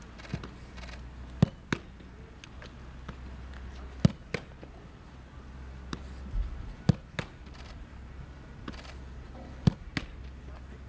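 A football being played and caught during goalkeeper training: sharp thuds and glove slaps, mostly in pairs about a third of a second apart, coming roughly every three seconds over a low steady hum.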